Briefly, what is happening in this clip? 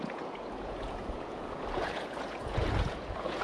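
River water rushing and rippling steadily around a wading angler's legs in a shallow, fast current.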